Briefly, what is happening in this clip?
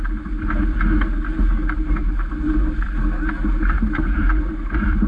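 Water rushing and splashing along the hull of a sailing dinghy under way, with heavy wind buffeting on the microphone.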